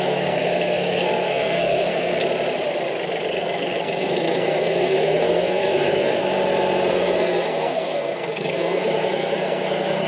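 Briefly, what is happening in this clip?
Branson 2515H compact tractor's three-cylinder diesel engine running under load, its pitch rising and falling again and again as the front loader's tooth bar digs in at the base of a small tree and tips it out of the ground.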